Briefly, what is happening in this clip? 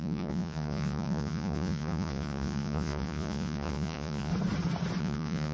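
A steam-hauled train running, heard from beside the moving coaches, with a steady low rumble and heavy wind rushing over the microphone.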